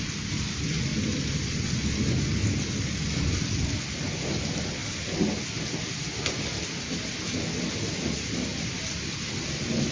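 Thunder from a thunderstorm a few kilometres off, rumbling continuously and swelling about one and a half to three and a half seconds in and again near the end, over a steady hiss.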